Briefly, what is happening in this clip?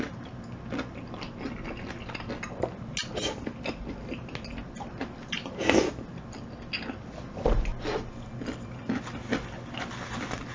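Close-miked eating: chewing and biting on spicy tteokbokki mixed with fried chicken.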